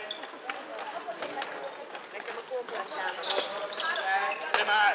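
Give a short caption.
Handball bouncing on a wooden sports-hall floor during play, with players' shouts ringing in the hall.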